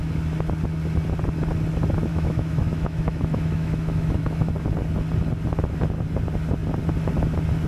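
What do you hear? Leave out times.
Small fishing boat's motor running at a steady speed, a constant hum with wind noise on the microphone.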